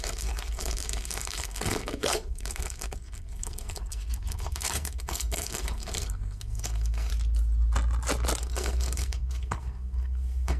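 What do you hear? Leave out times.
Clear plastic shrink wrap being torn and peeled off a Blu-ray case.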